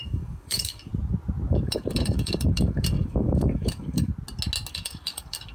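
A brass hinge drops into a glass jar of liquid with one sharp clink, then the jar is swirled and the hinge rattles against the glass in a run of small clinks over dull knocks.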